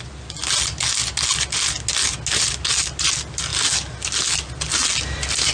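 Bristle die brush scrubbing over a metal cutting die and freshly die-cut glossy cardstock, a quick run of short, scratchy brushing strokes, about three or four a second, starting after a brief pause. It is pushing the tiny cut-out pieces out of the die.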